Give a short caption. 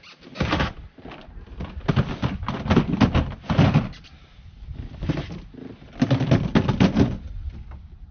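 Plastic storage totes thunking and scraping against each other and the wooden frame as they are shoved into place under a raised wooden bed platform: a string of irregular knocks with short pauses between them.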